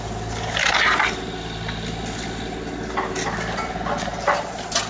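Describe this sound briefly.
Steel shovel blades scraping and clanking on the road surface several times.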